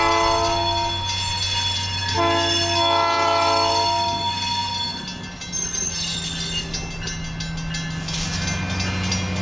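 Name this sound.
crossing bell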